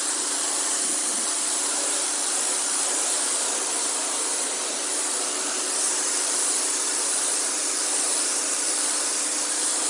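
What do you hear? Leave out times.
An 1800 W electric pressure washer running without a break: a steady motor-and-pump hum under the loud hiss of the high-pressure water jet spraying a concrete slab.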